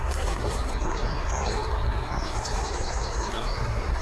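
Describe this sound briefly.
Small songbirds chirping and twittering in short high notes.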